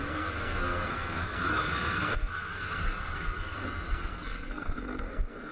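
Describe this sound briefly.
KTM 250 SX two-stroke motocross bike engine revving up and dropping off again and again as it is ridden hard round the track.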